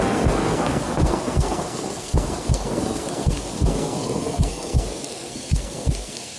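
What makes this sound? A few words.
heartbeat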